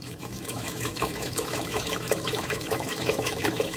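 Chicken broth pouring in a steady stream from a carton into a stainless steel stockpot onto softened vegetables, splashing as the liquid collects; it grows a little louder in the first second.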